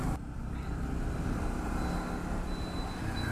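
Motorcycle engine running and wind rumbling on the rider's microphone while riding along a road, with other motorbike traffic passing close by.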